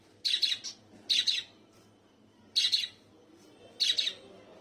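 Pet cage bird calling: six short, loud, high-pitched calls, each about a third of a second long, repeated at uneven intervals.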